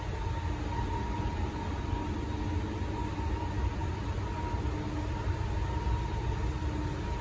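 Public escalator running, heard from on it: a steady low mechanical rumble with a constant high hum over it.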